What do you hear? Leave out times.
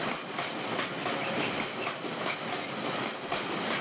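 A diesel-hauled freight train passing close by.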